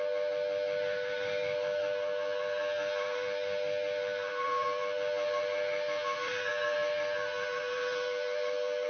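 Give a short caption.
Federal Signal Thunderbolt 1000T outdoor warning siren sounding its steady alert signal. It holds one unchanging pitch whose loudness swells and fades gently as the rotating horn sweeps around.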